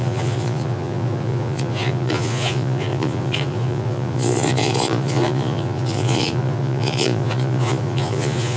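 Small scissors cutting through quilted cotton fabric and batting to trim out sewing darts: a scattering of separate snips, the loudest about halfway through.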